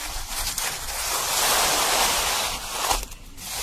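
Steady rushing, hissing noise with no voice in it, dipping briefly about three seconds in.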